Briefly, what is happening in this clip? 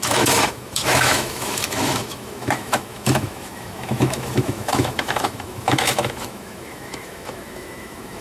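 Hard plastic parts of a robot vacuum clicking, knocking and rattling as it is taken apart by hand with a screwdriver and its top shell is worked loose.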